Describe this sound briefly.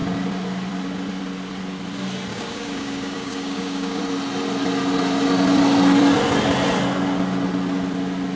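Small petrol engine of lawn-care equipment running at a steady speed.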